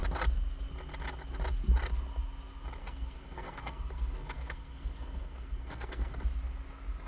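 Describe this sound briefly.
Pen nib scratching across paper in many quick sketching strokes, with light taps and a low rumble from the desk underneath.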